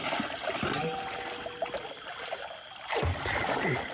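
Creek water trickling and running over rocks, with two brief knocks: one about a second in and a louder one about three seconds in.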